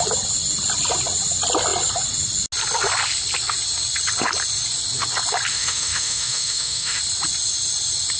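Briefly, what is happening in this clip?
Dense night chorus of crickets, a steady high-pitched trill.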